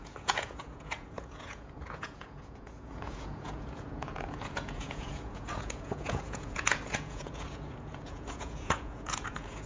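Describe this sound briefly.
Stiff cardboard being handled and folded as a poster standee is fitted together: scattered scrapes, taps and rustles.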